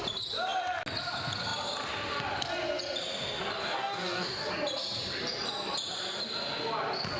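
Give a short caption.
Indoor basketball game sound in a gym: a ball bouncing on the hardwood court and players' voices, echoing in the hall.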